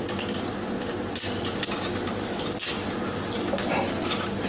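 Light clicks and taps of a MagSafe 1 power adapter's opened plastic housing and thin metal shielding being handled, with two sharper clicks, one about one and a half seconds in and one near three seconds.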